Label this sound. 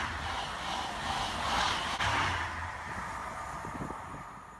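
train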